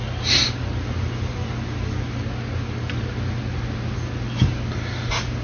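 Small handling sounds at a fly-tying vise: a few faint clicks and rustles from fingers and materials, and one soft thump about three-quarters of the way through, over a steady low hum.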